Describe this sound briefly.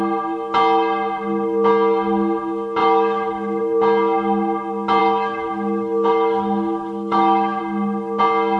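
Large church bell ringing the Saturday evening helgmålsringning that rings in Sunday.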